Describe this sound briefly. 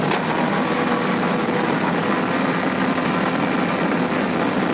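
Personal watercraft running at speed over open water: a steady engine drone under a loud, constant rush of water spray, with a couple of brief clicks.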